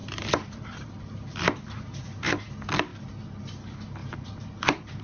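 Kitchen knife chopping peeled onions on a plastic cutting board: six sharp strikes of the blade through the onion onto the board, at uneven intervals.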